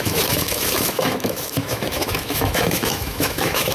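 Plastic wrapping crinkling and cardboard packaging rustling in quick, irregular crackles as a camera body wrapped in plastic is handled and lifted out of its box.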